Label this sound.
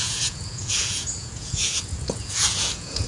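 brushing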